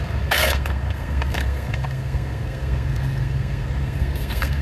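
Plastic clicks and a short rattle from a handheld Walt Disney MovieViewer toy film viewer as it is handled and its film cartridge is taken out. The loudest click comes about half a second in, with fainter ones later, over a low steady rumble.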